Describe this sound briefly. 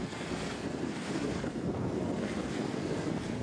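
Strong wind buffeting the microphone in gusts over the rush of water along the hull of a wooden sailing whaleboat under way.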